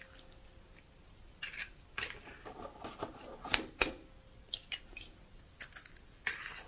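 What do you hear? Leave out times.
Raw eggs being cracked on the rim of a glass mixing bowl one after another: sharp taps at irregular intervals, several leaving the glass bowl ringing briefly, with eggshells crackling as they are pulled apart.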